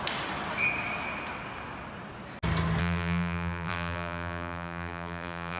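Ice hockey game noise in a rink: skates on ice, sharp clacks of sticks and puck, and a steady crowd and arena hubbub. A short, high whistle tone sounds about half a second in, and the sound cuts out abruptly about two seconds in, coming back with a low hum underneath.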